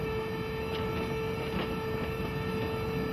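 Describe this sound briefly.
Electric vehicle running in a metro station: a steady electric whine over a continuous rumble that grows slightly louder, with a few faint clicks.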